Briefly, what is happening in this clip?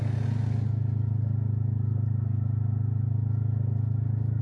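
Engine of the vehicle carrying the camera running as it drives along the road.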